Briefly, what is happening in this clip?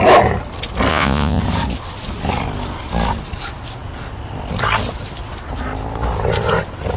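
Two dogs, an English Mastiff puppy and a pit bull, growling in play as they tug on a leather tug toy.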